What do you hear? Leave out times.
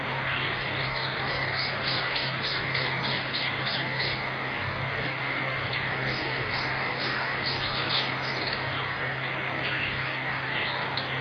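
Japanese bush warbler (uguisu) calling.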